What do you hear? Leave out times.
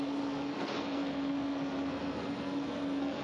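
Station platform noise beside a TGV Atlantique.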